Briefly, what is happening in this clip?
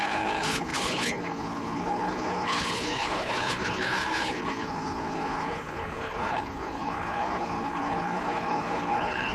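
Onboard sound of a Trophy Truck's V8 engine running hard at race speed over desert dirt, its pitch rising and falling with throttle and gear changes, over a steady high whine. Repeated short bursts of rushing noise come through at irregular moments.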